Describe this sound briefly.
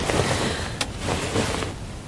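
Rustling of clothing as a coat and scarf are handled, with a few soft clicks and footsteps.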